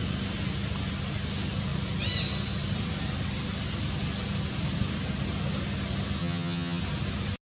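Outdoor ambience dominated by a steady low wind rumble on the microphone, with short high rising chirps every second or two. The sound cuts out abruptly just before the end.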